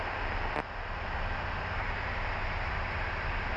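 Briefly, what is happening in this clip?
Ikarus C42B microlight in cruise flight: a steady drone of its engine and propeller mixed with the rush of air.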